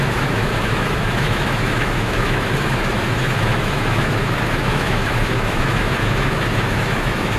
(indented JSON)
{
  "title": "Luodong Station, Taiwan - Heavy rain",
  "date": "2013-11-07 08:47:00",
  "description": "Morning at the station entrance, Binaural recordings, Zoom H4n+ Soundman OKM II",
  "latitude": "24.68",
  "longitude": "121.77",
  "altitude": "11",
  "timezone": "Asia/Taipei"
}